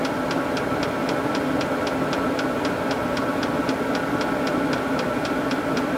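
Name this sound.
machine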